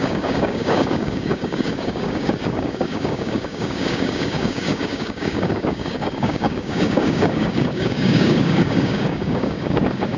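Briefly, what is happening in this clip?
Steam-hauled train running along the line, heard from on board: a steady rumble of wheels on the rails and rushing air, with scattered clicks over the rail joints.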